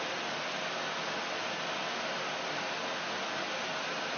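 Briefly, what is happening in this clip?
Pyrotechnic stage fountain spraying silver sparks.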